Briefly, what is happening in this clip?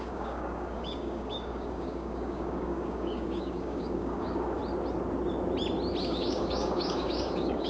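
Small birds chirping in quick clusters of short high notes, over a steady low background rumble.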